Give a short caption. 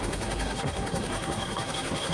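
Helicopter rotor and engine noise, a steady chopping drone heard from aboard the helicopter.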